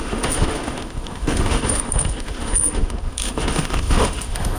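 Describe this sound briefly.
Mountain bike riding down a rough rocky trail: tyres rumbling over dirt and stone, with the chain and bike parts rattling and clicking over the bumps.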